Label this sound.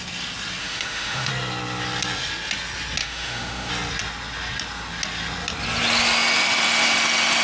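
power tool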